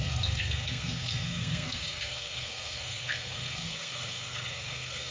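Hot cooking oil hissing steadily in an aluminium kadai as chilli powder is dropped into it.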